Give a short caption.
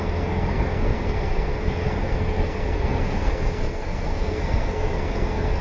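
Zontes 350E maxi-scooter at highway speed, about 80 to 90 km/h: steady wind rush on the rider's microphone over the single-cylinder engine's drone, with a steady hum running underneath.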